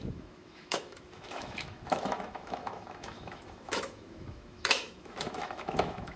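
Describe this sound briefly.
Freshwater clams being washed by hand in a basin of water: water sloshing and splashing, with many sharp clacks of shells knocking together and dropping into a metal pot.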